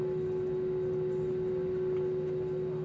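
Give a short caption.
Cabin noise of an Airbus A320 airliner taxiing.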